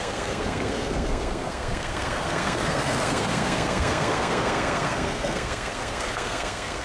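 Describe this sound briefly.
Ocean surf.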